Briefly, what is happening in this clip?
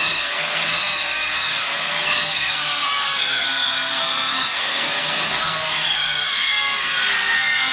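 Milwaukee corded angle grinder with a sanding disc grinding the edge of a steel sharpshooter spade to sharpen it. The motor's pitch sags and recovers as the disc is pressed onto and eased off the blade.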